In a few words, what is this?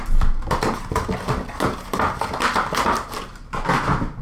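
card pack wrapper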